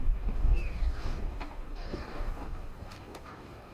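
A cat meowing twice, about a second in and again about two seconds in, the first call sliding down in pitch.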